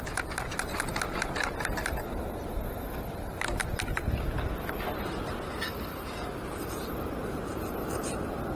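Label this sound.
clicking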